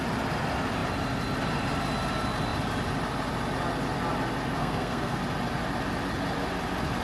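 Ford F-550 Super Duty's diesel engine idling steadily.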